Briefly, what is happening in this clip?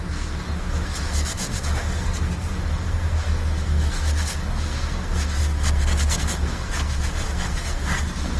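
Fingers rubbing carpet-style headliner fabric as its edge is tucked and pushed into place along a seam: short spells of scratchy rubbing that come and go, over a steady low hum.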